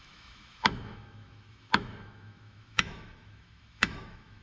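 Hammer blows on steel during heavy-truck brake disassembly: four sharp metallic strikes about a second apart, each ringing briefly, as a stuck part is driven loose.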